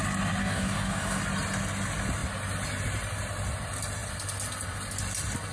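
Farm tractor's diesel engine running steadily as it pulls a rotary hay rake rowing up cut grass, slowly growing fainter.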